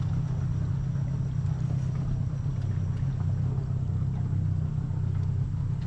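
Small boat's outboard motor running steadily, a constant low hum with no change in pitch.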